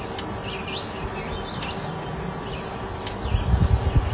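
Honeybees humming faintly and steadily on an open brood frame, with some low rumbling near the end.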